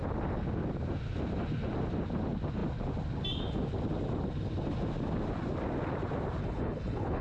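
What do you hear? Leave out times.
Kawasaki Vulcan S motorcycle's parallel-twin engine running steadily under way, mixed with wind noise on the camera microphone.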